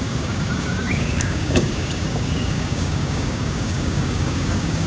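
Steady outdoor background noise, a low rumble under an even hiss, with a few faint clicks and a thin high tone that rises and holds for about two seconds near the middle.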